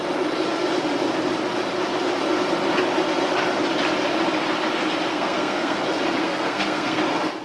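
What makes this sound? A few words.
garage door opener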